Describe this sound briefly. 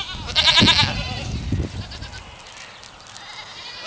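Goat bleating repeatedly: about eight separate wavering bleats spread over the stretch, a few drawn out longer than the others.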